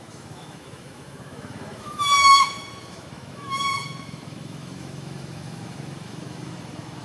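Two short, high-pitched squeals about a second and a half apart, the first louder and dropping in pitch at its end, over a low rumble that slowly grows.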